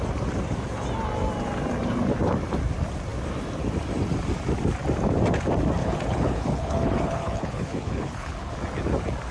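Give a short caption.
Wind buffeting the microphone in uneven gusts, a low rumble that swells and eases, with faint voices of people mixed in.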